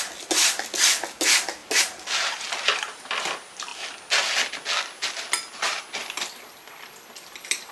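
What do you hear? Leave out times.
Rustling and light clattering in three bursts as hands handle a paper towel lining a bowl and plastic sprouting trays of soaked seeds.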